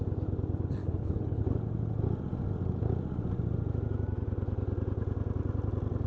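Motorcycle engine running steadily and loudly close by, its firing pulses unbroken and even.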